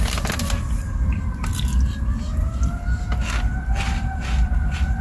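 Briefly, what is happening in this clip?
Cat licking its paw and washing its face close by.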